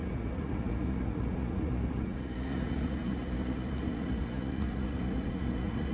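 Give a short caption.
Cabin noise of an Airbus A321 on final approach, heard from a window seat by the wing: a steady rush of airflow and jet engine noise.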